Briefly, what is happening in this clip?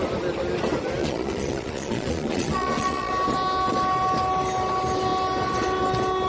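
Passenger train rolling through a station, its wheels clattering over rail joints and points.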